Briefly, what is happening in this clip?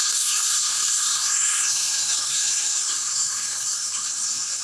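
Oil and masala in the pan of stuffed brinjals sizzling and slowly dying away, the gas having just been switched off.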